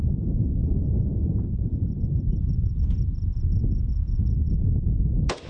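A single loud, sharp rifle shot from a semi-automatic rifle, near the end, over a steady low rumble of wind on the microphone.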